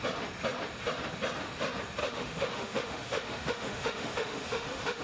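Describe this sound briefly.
ČSD class 475.1 steam locomotive starting a passenger train: its exhaust chuffs come faster and faster as it gathers speed, over hissing steam.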